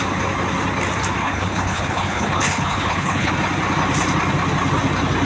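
Steady low hum of an engine running at idle, with a few light clicks.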